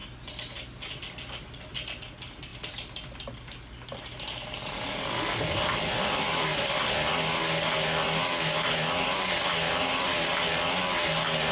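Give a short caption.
Hand-cranked circular sock machine.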